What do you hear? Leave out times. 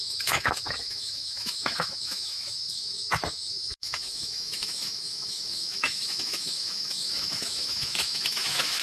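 Crickets shrilling steadily, with scattered sharp knocks of hand work.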